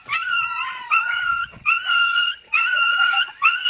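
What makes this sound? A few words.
dog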